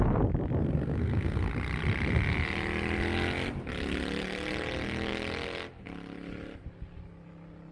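Honda Steed bobber's V-twin engine running loud under acceleration as the motorcycle rides past, with two brief breaks in the sound. It then runs on much more quietly and fades as the bike moves away.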